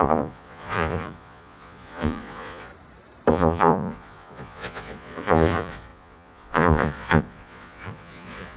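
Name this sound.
wooden boards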